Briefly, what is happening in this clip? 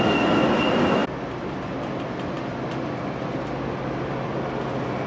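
Metra commuter train's bilevel passenger cars rolling past close by: a loud rumble of wheels on rail with several high, steady ringing tones that sink slightly in pitch.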